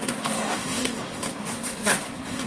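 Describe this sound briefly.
A small cardboard box being handled and opened by hand.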